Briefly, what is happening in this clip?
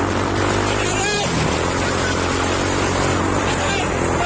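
Motorcycle engine running while riding, with heavy wind noise on the microphone; the engine note shifts in steps several times as the speed changes.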